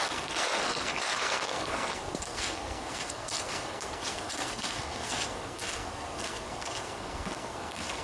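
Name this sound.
footsteps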